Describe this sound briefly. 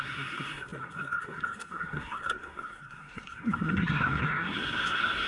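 Scuba diver breathing through a regulator underwater, heard from close by.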